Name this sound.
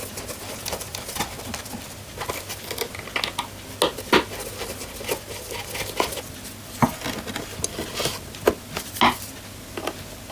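sewing machine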